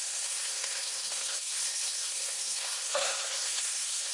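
Shredded chicken, red onion and garlic sizzling in hot oil in a non-stick frying pan, a steady high hiss. A spatula stirs them, with faint scrapes and one louder stroke against the pan about three seconds in.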